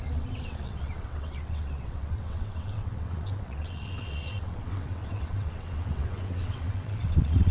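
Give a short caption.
Wind buffeting the microphone: a low, fluttering rumble.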